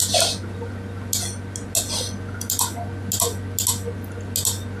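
Computer mouse clicking about a dozen times at uneven intervals, several clicks coming in quick pairs, over a faint low hum.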